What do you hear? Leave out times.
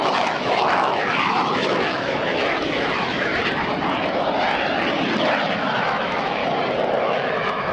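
Aermacchi MB-339 jet trainer's Rolls-Royce Viper turbojet, loud and continuous as the jet flies its display.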